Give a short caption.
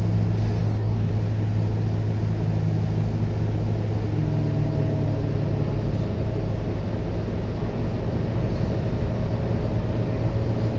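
Scania K230UB bus's diesel engine running under way, heard from inside the passenger cabin as a steady low hum with road rumble.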